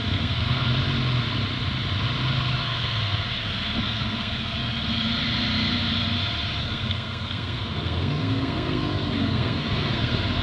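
Motorcycle engine running at low speed, its pitch rising and falling gently with the throttle, over steady wind and road noise. Other motorcycles run nearby.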